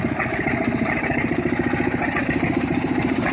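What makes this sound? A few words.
tractor engine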